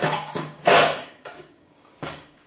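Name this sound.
engine parts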